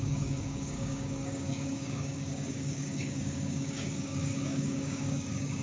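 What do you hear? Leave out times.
Steady machine hum with a high hiss, and a few light clinks.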